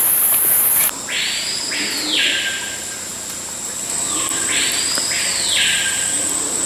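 Forest insects: a loud high buzzing stops abruptly about half a second in, leaving a steady high insect whine. Over it an unseen animal gives two long calls, each about a second and a half, rising then falling, near one and a half and four and a half seconds in.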